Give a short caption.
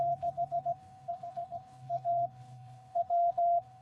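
Morse code (CW) received on a QCX Mini transceiver and played through a small speaker.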